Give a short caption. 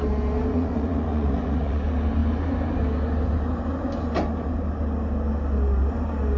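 Excavator's diesel engine running with a steady low rumble and a whine that wavers in pitch as the hydraulics work.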